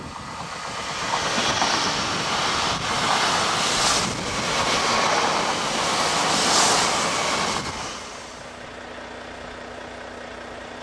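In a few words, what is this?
train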